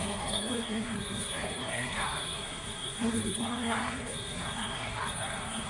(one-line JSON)
{"title": "Huaxi St., 萬華區, Taipei City - Traditional temple festivals", "date": "2012-12-04 16:20:00", "latitude": "25.04", "longitude": "121.50", "altitude": "13", "timezone": "Asia/Taipei"}